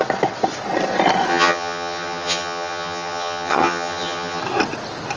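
Broken concrete slab pieces knocking and scraping against each other as they are lifted and set on top of one another: a run of small knocks in the first second and a half, one sharp knock a little under four seconds in, and a softer knock about a second later.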